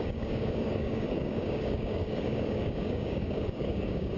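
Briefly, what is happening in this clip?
Car engine under way on a winding road.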